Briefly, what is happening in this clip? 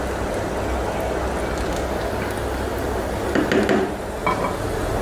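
Finely chopped shallots sizzling in hot oil in a small steel pan as they are fried brown.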